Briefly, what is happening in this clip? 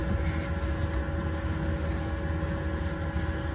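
Steady low mechanical hum of machinery running in the van, with a couple of constant tones held through it and no change in speed.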